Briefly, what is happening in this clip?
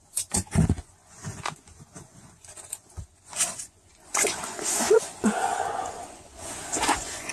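Scattered clicks, knocks and scrapes on the ice floor of an ice fishing hut, with clothing rustling, as a small pickerel (walleye) and its line are handled by a fishing hole.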